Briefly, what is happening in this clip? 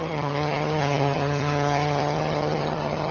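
Small-tire drag cars launching off the line and accelerating hard down the strip, their engines climbing in pitch and dropping back at each of several gear changes.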